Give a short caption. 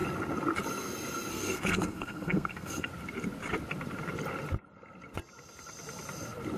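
Scuba diver's regulator breathing underwater.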